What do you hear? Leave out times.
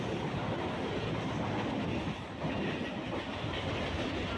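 Suburban electric local train running at speed, heard from its open doorway: a steady rushing rumble of wheels on rail with frequent irregular clickety-clack over rail joints and points.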